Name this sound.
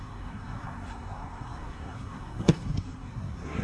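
wind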